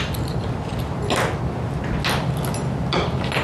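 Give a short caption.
Light metallic clicks from small brass lamp-socket parts being handled and taken apart.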